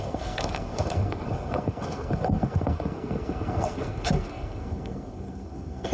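Phone being handled and positioned close to its microphone: rubbing and scuffing with a few sharp knocks, the loudest two coming about two and two and a half seconds in, another about four seconds in.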